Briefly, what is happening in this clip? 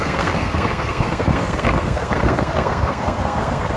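Passenger train carriage running along the line, heard from its open window: steady rumble of wheels on the rails with the rush of passing air.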